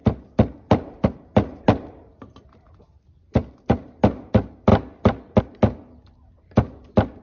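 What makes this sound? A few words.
chopping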